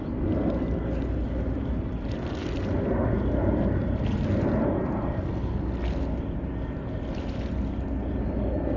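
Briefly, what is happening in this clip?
Steady low rumble of waterfront background noise, with a constant deep hum underneath and a few faint light ticks now and then.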